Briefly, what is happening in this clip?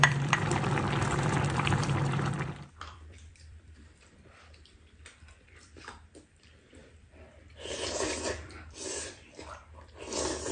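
Chicken stew bubbling at the boil in a pan over a steady low hum, with a couple of sharp clinks as diced carrots are tipped in.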